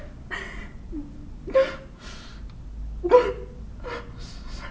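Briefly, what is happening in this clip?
A young woman crying hard.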